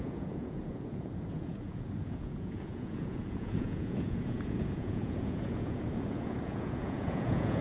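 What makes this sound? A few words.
ocean waves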